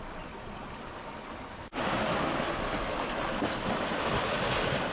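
Mountain stream rushing over rocks and a small cascade, a steady rush of water that jumps louder about two seconds in.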